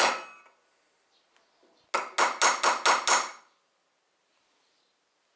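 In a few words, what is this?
metalworking tools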